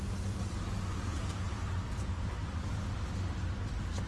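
Steady low rumble of road traffic, with a few faint taps of a cleaver on a wooden chopping block.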